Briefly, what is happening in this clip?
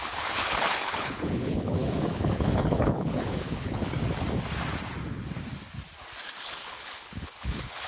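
Wind buffeting the microphone during a ski run, over the hiss and scrape of skis sliding on soft spring snow. The noise surges and eases.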